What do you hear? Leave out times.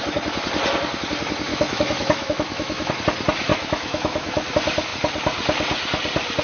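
A portable circular sawmill's diesel engine runs steadily with rapid firing pulses while the circular saw blade rips a mahogany log lengthwise.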